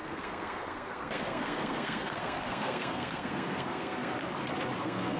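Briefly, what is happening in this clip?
Shallow, fast river water rushing and splashing over rocks.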